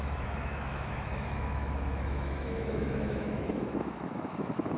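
Single-engine propeller light aircraft running in flight with a steady low drone; from about four seconds in it gives way to rough, crackling wind noise on the microphone.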